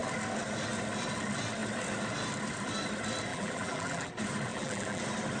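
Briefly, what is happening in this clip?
Rostock delta 3D printer running a print: its stepper motors whine in several steady tones as the carriages move the print head, over a constant fan hum.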